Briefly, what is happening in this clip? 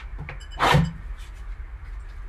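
A knife slitting the plastic shrink wrap on a sealed trading-card box.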